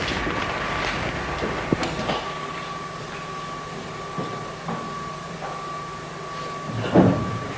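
Steady low hum of a running projector under hiss, with a few soft clicks in the first half and a thin steady whine throughout.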